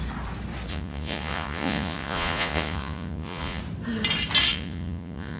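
A woman breathing hard and gasping in fear, over a steady low hum, with a short metallic clink about four and a half seconds in.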